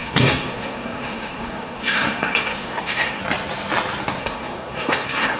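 Paper pages of a thick spiral-bound instruction booklet being flipped and turned by hand, with a sharp knock about half a second in, then several bouts of paper rustling.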